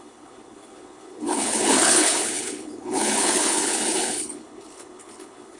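Industrial single-needle lockstitch sewing machine running in two short bursts of about a second and a half each, with a brief stop between, stitching fabric strips.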